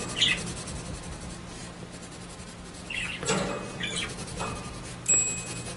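Prismacolor Premier cool grey colored pencil shading lightly on paper: faint scratchy strokes, with a few louder ones about three and a half, four and five seconds in, the last with a brief high chirp.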